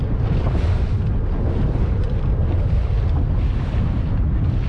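Wind buffeting the microphone and water splashing and rushing under the bow of a moving pontoon boat in choppy water, a steady, gusty rush with no let-up.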